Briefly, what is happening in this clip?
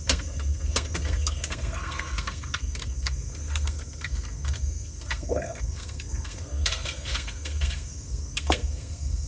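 Diecast metal toy SUV being handled.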